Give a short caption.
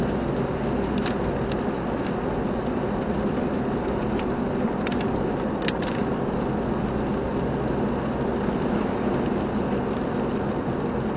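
A car driving at a steady pace: a constant low engine and road drone.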